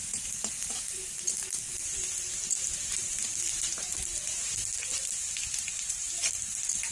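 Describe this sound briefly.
Panch phoron seeds sizzling and crackling in hot oil in a karahi, with many sharp pops over a steady hiss. A metal spatula stirs the seeds, scraping and tapping the pan.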